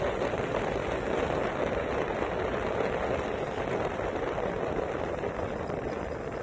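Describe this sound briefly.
Steady wind rush buffeting a phone microphone while riding a motorbike, mixed with the bike's running noise.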